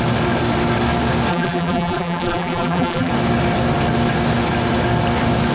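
Steady, even mechanical hum and whir of machinery running, unchanging throughout.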